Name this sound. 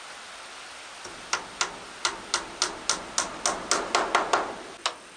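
hammer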